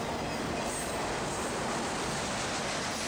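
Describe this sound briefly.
Loaded autorack freight cars rolling past close by on a curve, wheels clattering and squealing on the rail.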